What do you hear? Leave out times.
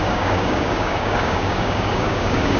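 Steady rumble and hiss of a moving vehicle heard from inside, even throughout, with a thin high whine running over it.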